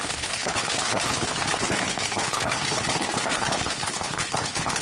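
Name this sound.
paintball marker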